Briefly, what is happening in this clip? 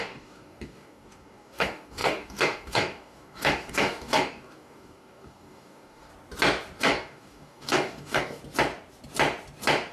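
Kitchen knife cutting burdock root on a small wooden cutting board.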